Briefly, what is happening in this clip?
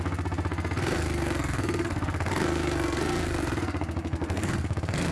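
Honda TRX300EX quad's single-cylinder four-stroke engine idling.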